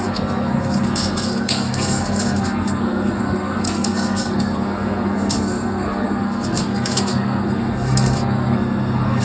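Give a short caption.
A craft knife blade scoring lines into a bar of soap.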